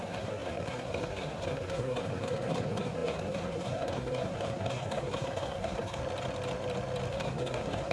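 Sewing machine running steadily, stitching a seam: a constant motor hum with a fast, even ticking from the needle mechanism.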